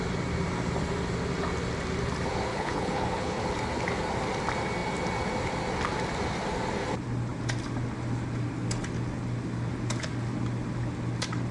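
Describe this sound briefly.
Rice batter poured in a stream into a cloth-lined steamer and spread by hand, over a steady rush of steam.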